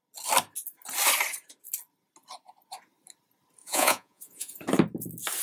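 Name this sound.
scissors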